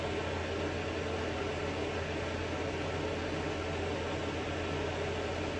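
Steady mechanical hum with an even hiss, like a running fan, unchanging throughout with no clicks or knocks.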